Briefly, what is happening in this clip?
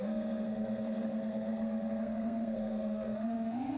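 Electric motors and propellers of a small FPV multirotor drone whining in flight.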